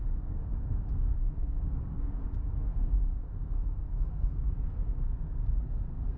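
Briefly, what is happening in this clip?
Steady low road and tyre rumble inside an electric car's cabin while driving on a highway.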